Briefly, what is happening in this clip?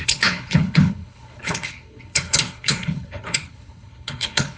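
Irregular metallic clicks and clinks of a lathe chuck being mounted and locked onto its D1 camlock spindle nose, the locks tightened one after another in opposite order.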